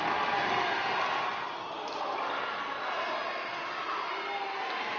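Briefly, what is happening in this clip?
Live basketball game sound in a gym: a ball dribbling on the hardwood amid the voices of players and spectators.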